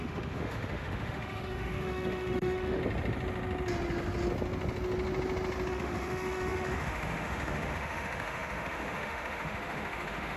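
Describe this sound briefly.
Case 70XT skid steer loader's diesel engine running steadily under load while it handles a lumber stack.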